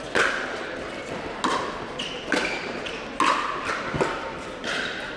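Pickleball rally: sharp pops of paddles striking the hard plastic ball, about six in all, roughly a second apart.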